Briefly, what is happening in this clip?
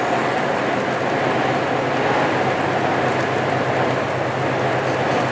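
Inside the cab of a lorry at motorway speed: a steady low engine drone under constant hiss of tyres and road on wet asphalt.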